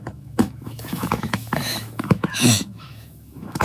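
Plastic toy animal figurines handled and set down on carpet and against a rock: a few sharp clicks and knocks with light shuffling between them.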